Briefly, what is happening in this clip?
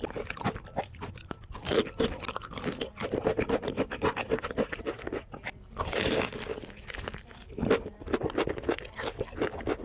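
Close-up crunching and chewing of crispy fried chicken and a fried-chicken burger.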